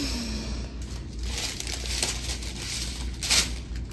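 Clear plastic packaging crinkling as it is handled and shifted, the rustle coming and going, with its loudest crinkle about three and a half seconds in.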